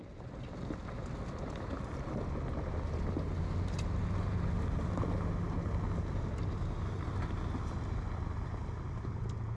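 Off-road vehicle driving a dirt track: a steady low engine drone and road rumble, with scattered sharp clicks and knocks and some wind noise on the microphone.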